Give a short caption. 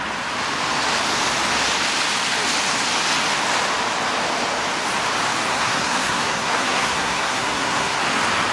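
Road traffic on wet city streets: a steady hiss of car tyres on a wet road, with engines passing.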